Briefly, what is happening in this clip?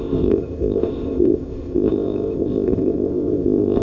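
Wind rushing and buffeting over a model rocket's onboard camera microphone as the rocket swings down under its parachute, with scattered clicks and rattles from the airframe.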